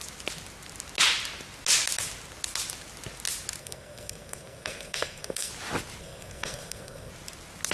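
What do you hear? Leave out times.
Wood campfire crackling.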